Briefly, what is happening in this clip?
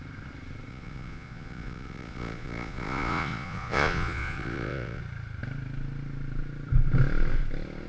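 Dual-sport dirt bikes riding one after another through a muddy trail section, each engine revving up and down as it passes, in several separate surges.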